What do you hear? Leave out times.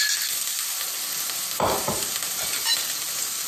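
Frozen food frying in hot oil in a pan, sizzling steadily.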